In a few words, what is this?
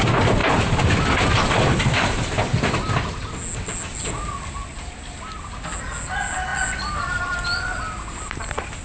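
rooster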